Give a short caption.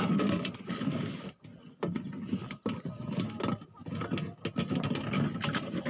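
Close handling noise of fishing gear: irregular sharp clicks and knocks, with rustling in between, as the rod, reel and line are moved about.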